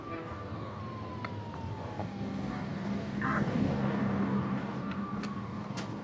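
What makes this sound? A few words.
siren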